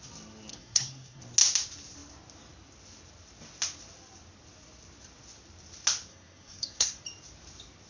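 Handling noise from a clip-on microphone and its cable: scattered sharp clicks and taps as the small clip and wire are worked by hand, with about five louder clicks among fainter ticks.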